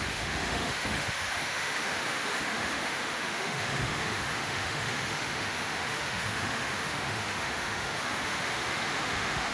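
Steady rain falling, heard from under a metal-roofed shelter, with a few low thumps near the end.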